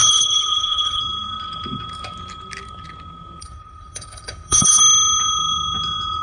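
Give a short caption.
Chrome desk service bell tapped by a cat's paw.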